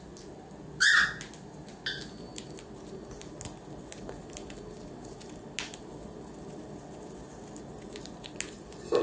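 Cockatiel husking millet seeds off a millet spray held in its foot: faint, irregular small clicks of seeds cracking in its beak. A brief squeak about a second in is the loudest sound, with a fainter one a second later.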